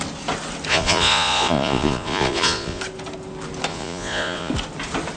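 Metal clinking and knocking as an exhaust header is handled and pushed into place against the engine, with three sharp knocks in the first three seconds and scraping and handling noise between.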